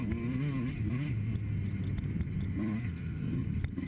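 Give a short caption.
Kawasaki KX two-stroke motocross engine under hard riding, its pitch climbing and dropping over and over with throttle and gear changes, under heavy wind noise.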